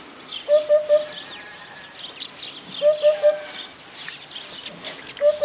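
Eurasian hoopoe giving its three-note 'oop-oop-oop' call three times, about two and a half seconds apart. Smaller birds chirp faintly and higher-pitched in the background.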